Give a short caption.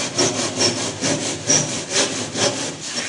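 Hand saw cutting through gypsum board in quick back-and-forth strokes.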